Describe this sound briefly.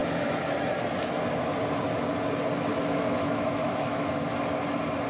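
Steady mechanical hum of kitchen machinery with a constant droning tone, and a few faint light ticks, such as a spoon touching the pot.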